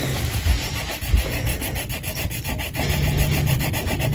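Green crayon rubbed quickly back and forth on paper laid over a hardcover book, a faint, steady scratchy scrubbing made of many rapid strokes while colouring in.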